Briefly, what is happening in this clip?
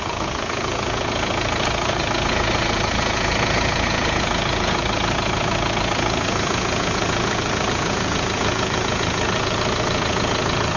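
Audi 1.9 TDI (AFN) four-cylinder turbodiesel engine idling steadily in the car with the bonnet open.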